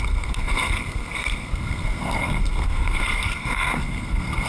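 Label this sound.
kayak paddle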